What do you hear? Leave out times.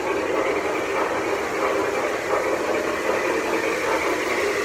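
Lionel O scale Blue Comet model train running on three-rail track.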